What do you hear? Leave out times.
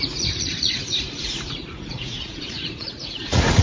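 Small birds chirping in many quick, high, falling calls, over soft thumps and crunches of footsteps in snow.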